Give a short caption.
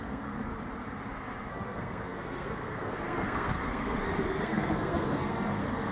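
Road traffic.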